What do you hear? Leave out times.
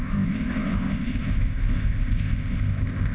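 Car engine heard from onboard, its revs rising and falling in steps as the car is driven through the turns of an ice track, over a constant rushing noise.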